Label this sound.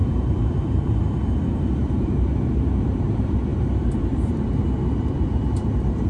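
airliner cabin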